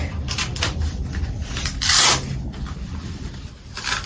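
A child's sneaker being handled by hand: faint rustles and small scrapes, with one short tearing rasp about two seconds in.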